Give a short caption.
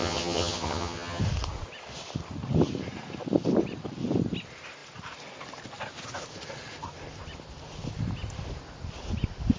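Leaves, stems and tall grass brushing and crackling against a person pushing through dense undergrowth, with footsteps.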